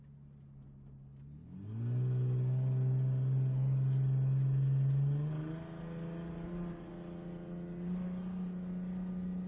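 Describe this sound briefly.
Sports car engine revving close by. It comes in bursts.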